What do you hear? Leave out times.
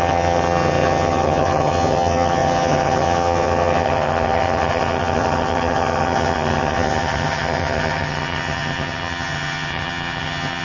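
Stihl 070 two-stroke chainsaw milling a log lengthwise.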